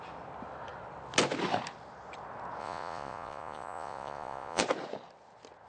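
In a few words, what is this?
shotgun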